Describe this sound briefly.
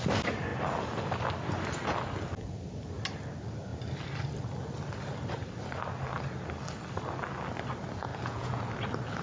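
Footsteps crunching and swishing through tall dry grass and brush, in irregular steps.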